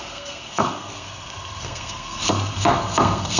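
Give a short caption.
Cleaver slicing fresh bamboo shoots on a wooden chopping board.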